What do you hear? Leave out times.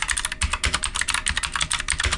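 Continuous fast typing on an Ajazz AK60 mechanical keyboard with Ajazz blue clicky switches: a dense, unbroken stream of sharp key clicks.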